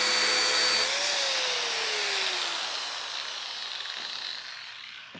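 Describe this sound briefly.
Corded angle grinder spinning up and grinding on a steel smoker firebox door, a steady motor whine over the loud hiss of the disc on steel.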